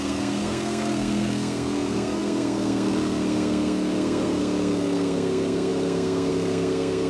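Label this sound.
truck engine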